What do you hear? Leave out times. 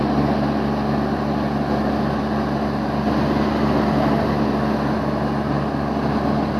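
Diesel engine of a truck-mounted borewell drilling rig starting up.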